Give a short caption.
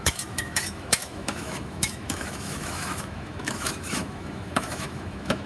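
Metal spatulas scraping and clicking on the stainless steel cold plate of a rolled ice cream freezer as green tea ice cream base freezes.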